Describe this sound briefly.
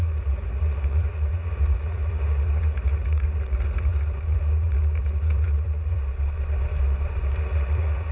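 Steady wind buffeting and road noise on the microphone of a camera riding on a moving bicycle, heavy in the low end, with a few short knocks from jolts.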